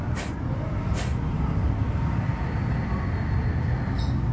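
The last two forceful kapalabhati exhalations: short, sharp hissing puffs of breath pushed out through both nostrils about a second apart, ending a little over a second in. A steady low rumble of background noise runs underneath.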